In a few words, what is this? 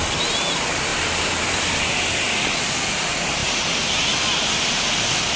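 rain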